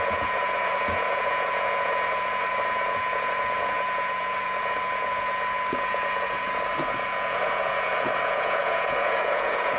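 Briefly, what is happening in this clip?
Rotel RVC240 FM CB radio's speaker playing a steady test tone from a signal generator, half buried in receiver hiss: a weak test signal near the limit of sensitivity while the receive coils are re-peaked.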